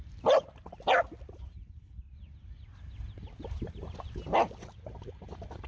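A corgi giving three short, sharp barks, two in quick succession near the start and one more about four seconds in, aimed at water bubbling up from a sump pump discharge.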